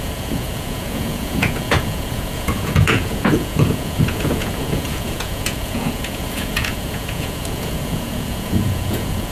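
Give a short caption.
Small plastic clicks and taps from the SJ4000 action camera's housing parts being handled and pressed together, scattered and irregular.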